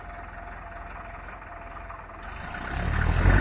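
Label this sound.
tractor engine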